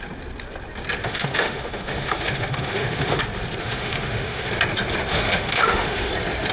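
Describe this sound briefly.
Crunching and cracking of the wrecked Ferrari 458's broken bodywork and debris scraping over the pavement as the car is towed: a steady grinding noise with many sharp snaps scattered through it.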